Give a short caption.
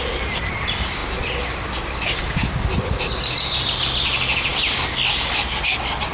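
Small dogs playing on sand: paws scuffling and bodies bumping.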